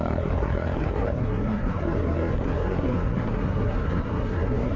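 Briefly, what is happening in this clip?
Bajaj Dominar 400's single-cylinder engine cruising at steady highway speed through an Akrapovic-style slip-on muffler, with the catalytic converter replaced by a resonator: a steady, unbroken exhaust drone.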